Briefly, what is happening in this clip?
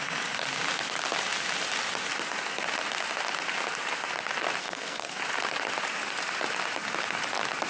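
Steady rain, with a dense stream of individual drops ticking sharply on a surface close by.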